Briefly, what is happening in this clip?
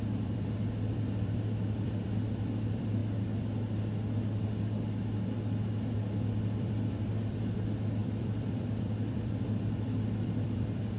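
A steady low mechanical hum that does not change.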